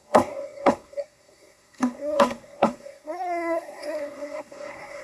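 Four sharp chopping strokes in two pairs about half a second apart. From about three seconds in, a baby cries and whimpers in wavering, high-pitched wails.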